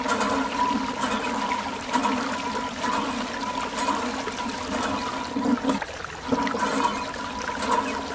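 Water from a thin plastic hose pouring and splashing onto mud-caked toy backhoe loaders, washing the mud off. The flow runs steadily, easing briefly about six seconds in.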